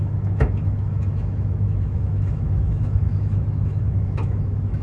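Two sharp metallic clicks, one about half a second in and one near the end, from brake line fittings being handled by hand, over a steady low hum.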